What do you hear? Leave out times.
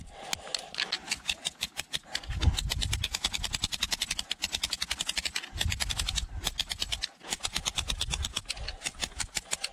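Steel tip of a Cold Steel SR1 tanto folding knife (CPM S35VN) striking a stone block over and over in a tip test.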